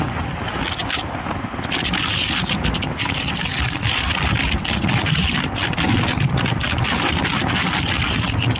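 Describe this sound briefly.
Vehicle travelling on the road: steady engine and road noise, with wind buffeting the microphone.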